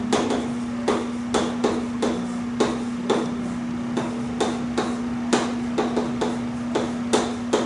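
Chalk tapping and scraping on a chalkboard as words are written, a sharp irregular tick with each stroke, about three a second, over a steady low hum.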